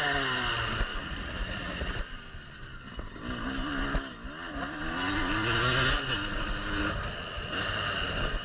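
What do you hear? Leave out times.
Yamaha motocross bike's engine being ridden hard on a dirt track, its pitch winding up and dropping again and again as the rider accelerates, shifts and backs off for corners, with rattling from the bike and rushing air on the handlebar-mounted camera.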